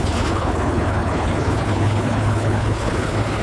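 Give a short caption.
Diesel trucks driving past close by: a steady low engine drone with tyre and traffic noise.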